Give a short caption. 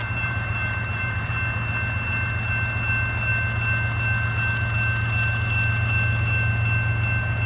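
Empty coal train rolling by: a steady low rumble of diesel locomotives and rail cars that slowly grows louder.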